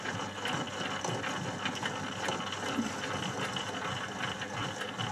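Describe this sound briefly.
Milling machine running at a slow spindle speed of about 150 rpm, its motor and spindle drive going steadily as the cutter takes a cut in a steel workpiece.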